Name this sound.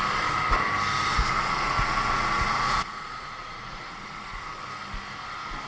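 belt sander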